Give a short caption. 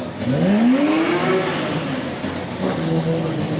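Several supercar engines idling and being revved in short throttle blips, pitch rising and falling again, repeatedly.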